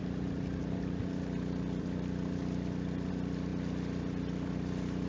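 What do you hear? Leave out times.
Long-tail boat engine running at a constant speed, a steady low drone that does not change.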